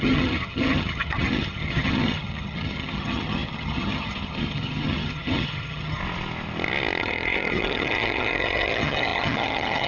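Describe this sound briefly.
2011 KTM 300 two-stroke dirt bike engine under way on a trail, revving up and falling back over and over.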